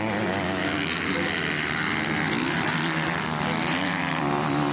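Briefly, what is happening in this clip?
Several 250cc MX2 motocross bikes racing, their engines revving up and down together at different pitches, one rising as another falls.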